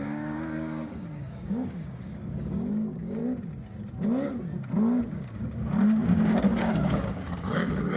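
Off-road desert race car engine revving up and down again and again as the throttle is worked over rough ground, about one to two rises a second. Near the end a sudden loud whooshing burst cuts in.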